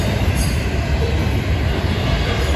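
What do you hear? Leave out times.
A freight train's cars rolling past close by, steel wheels on rail making a steady heavy rumble as hopper cars give way to double-stack container well cars.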